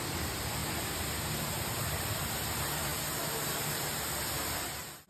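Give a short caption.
Tall indoor waterfall: a steady rush of falling water.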